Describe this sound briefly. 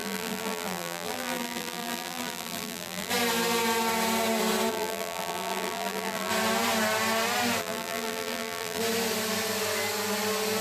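Small quadcopter drone flying, its motors and propellers giving a steady multi-toned whine.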